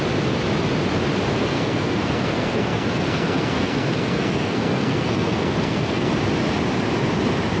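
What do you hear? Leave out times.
Waterfall pouring over a rock ledge close by: a loud, steady rush of white water.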